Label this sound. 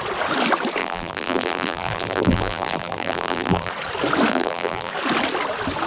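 kayak paddle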